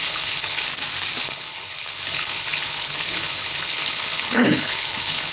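Whole shell-on prawns frying in hot oil in a nonstick frying pan, with no water added: a steady sizzling hiss with small crackles. About four and a half seconds in there is one brief louder sound.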